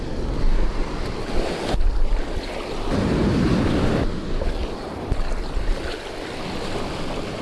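Ocean surf breaking and washing up a sandy beach, the rush swelling and easing as each wave comes in.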